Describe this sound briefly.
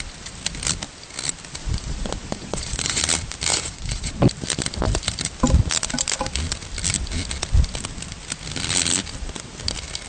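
Chisel pared by hand through the waste between dovetails in a board's end grain.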